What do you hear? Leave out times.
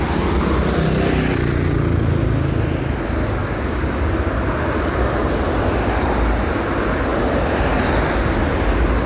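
Steady city street traffic from an adjacent road: a continuous rumble of passing cars with a low hum.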